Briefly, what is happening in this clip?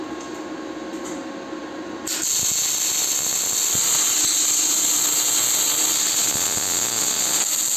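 Power tools working a sheet-steel tractor hood.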